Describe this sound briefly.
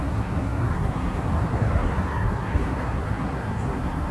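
Outdoor ambience: a steady low rumble of wind on the microphone.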